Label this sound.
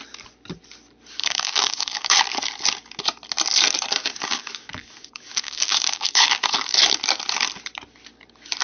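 card pack wrapper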